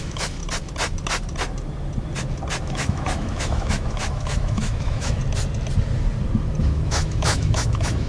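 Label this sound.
spray bottle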